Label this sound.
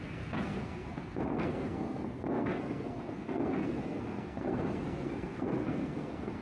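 fountain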